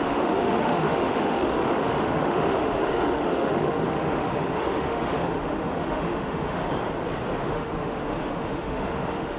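R40 subway train entering the station at speed, a loud continuous noise of wheels on rail that eases gradually as it slows.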